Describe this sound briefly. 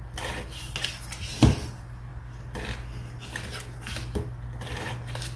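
Paper-crafting handling sounds.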